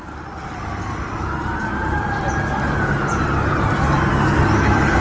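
City street ambience fading in from silence: an emergency-vehicle siren wails slowly up and down over a steady low rumble of traffic.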